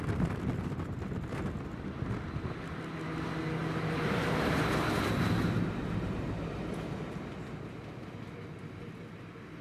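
A Class 60 diesel freight locomotive's eight-cylinder Mirrlees engine working as it hauls a loaded tank train past and beneath. The engine's steady note grows to its loudest about four to five seconds in as the locomotive passes, then fades into the rolling rumble of the tank wagons.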